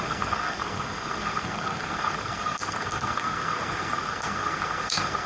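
A few small, sharp clicks and ticks of tiny metal contact pins and pliers being handled against a plastic PGA ZIF socket body, sparse at first, with the loudest click about five seconds in. A faint, steady, high whine sits underneath.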